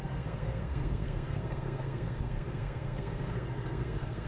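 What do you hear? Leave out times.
Steady low rumble of a vehicle moving along a path, mixed with wind buffeting the microphone.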